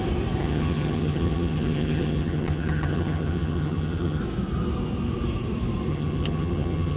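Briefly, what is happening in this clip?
Oslo Metro MX3000 train running, heard from inside the carriage: a steady rumble of wheels on the track.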